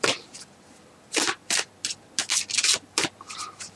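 A deck of oracle cards being shuffled by hand: a series of short strokes at irregular intervals, about a dozen in all.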